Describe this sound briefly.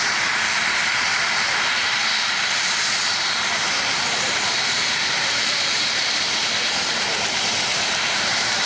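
UH-60 Black Hawk helicopter running on the ground: a steady, loud turbine whine and rush.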